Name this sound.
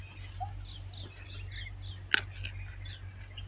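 bird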